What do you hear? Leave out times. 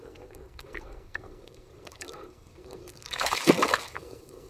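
A small crucian carp thrashing and splashing in shallow water as it is released by hand.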